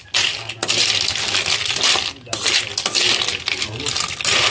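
Small metal objects clinking and jingling in several bursts with brief gaps between them.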